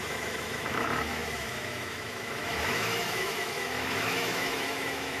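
A 2009 Toyota Harrier's 2AZ-FE 2.4-litre four-cylinder engine running with the AC on and in gear, its revs rising briefly about three seconds in. The mechanic takes the rough 'krrr' noise it makes under this load to be the sign of a worn, loose balancer shaft in the oil pan.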